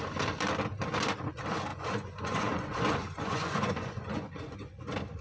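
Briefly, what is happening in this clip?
A bundle of thin metal rods rattling and clicking against a hard tabletop as it is handled.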